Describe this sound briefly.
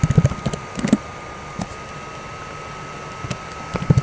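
Computer keyboard keys clicking in short bursts of typing with pauses between, over a faint steady electrical whine.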